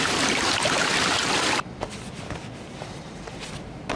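Jacuzzi jets churning the water, a steady rushing hiss that cuts off suddenly about two seconds in. Faint room tone follows, with a few small clicks.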